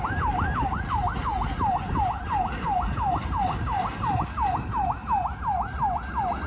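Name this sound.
siren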